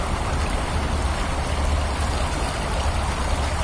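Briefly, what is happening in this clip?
Small river running steadily over its bed, an even, unbroken rush of flowing water.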